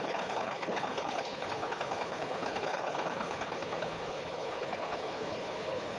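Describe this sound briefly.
Interior of a Volvo Olympian double-decker bus on the move.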